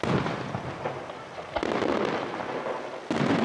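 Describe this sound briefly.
Aerial firework shells bursting with loud bangs, each trailing off.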